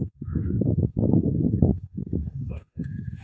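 Wind buffeting the microphone: an irregular low rumble that surges and drops out in uneven gusts.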